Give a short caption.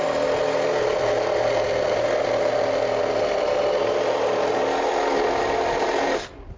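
Cordless drill running steadily at one speed, held overhead against a wooden rafter.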